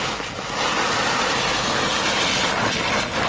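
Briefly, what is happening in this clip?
Woven plastic tarp rustling and sliding as it is dragged and folded over a layer of dried cassava chips.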